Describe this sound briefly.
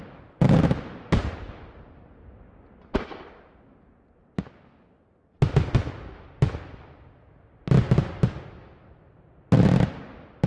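Daytime fireworks: aerial shells bursting overhead in a rapid, irregular string of loud bangs, sometimes two or three close together, each trailing off in an echo.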